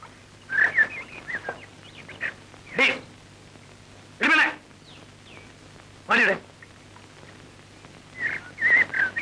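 Birds calling: short chirping calls about half a second in and again near the end, with three louder single calls spaced through the middle.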